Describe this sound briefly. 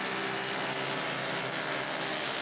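Racing motorcycle engine running hard at high revs, a loud, steady drone with no pause.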